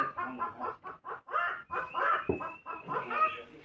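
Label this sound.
chicken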